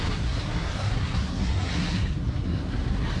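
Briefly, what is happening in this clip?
Wind buffeting the microphone of a skier moving downhill.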